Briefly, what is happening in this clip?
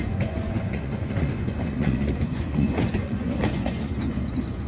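Passenger coaches of a diesel-hauled train rolling past at speed, wheels clacking over the rail joints.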